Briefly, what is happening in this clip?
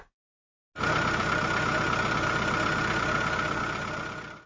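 A few short knocks.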